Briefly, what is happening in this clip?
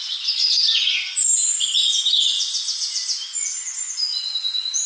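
Small songbirds singing.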